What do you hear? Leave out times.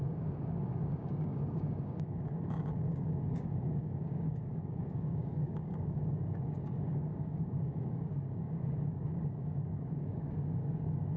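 Airbus A350-900 cabin noise in flight: a steady, loud low rush of airflow and engine noise.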